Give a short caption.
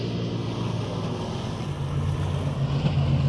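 Jeep Grand Cherokee engine pulling hard up a muddy slope. The engine note holds steady.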